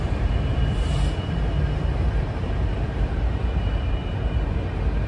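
Union Pacific diesel locomotive running, a steady low rumble, with faint thin high tones over it.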